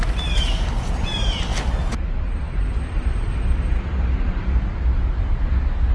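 Outdoor park ambience: a steady low rumble, with a bird chirping several short falling notes that stop abruptly a little over one and a half seconds in, leaving only the rumble.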